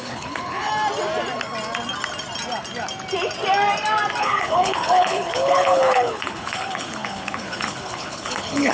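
Spectators' voices talking and calling out over one another at a race finish, none clearly picked out, with scattered sharp handclaps.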